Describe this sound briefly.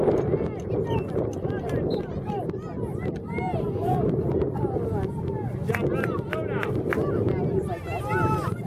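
Distant, indistinct voices of soccer players and spectators calling out, over a steady low rumble of wind on the microphone.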